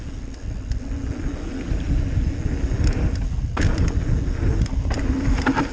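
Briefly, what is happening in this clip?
Mountain bike rolling fast down a dirt trail: tyres running over the dirt and the bike rattling, with heavy wind rumble on the camera microphone. Sharp knocks and clatters come through several times as the bike hits bumps and roots.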